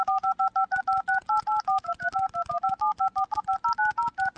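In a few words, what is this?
phone keypad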